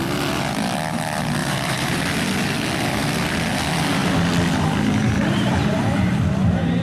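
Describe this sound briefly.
Engines of 230cc four-stroke dirt bikes racing, revving up and falling back again and again as the riders accelerate and brake through the track's corners.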